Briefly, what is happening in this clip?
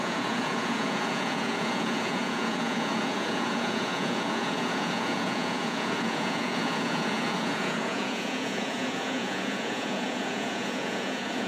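Gas blowtorch flame burning with a loud, steady rushing noise as it heats the sculpture for a hot copper nitrate patina; the tone shifts slightly a few times.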